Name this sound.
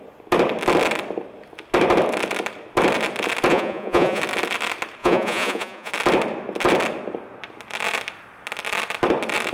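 firework cake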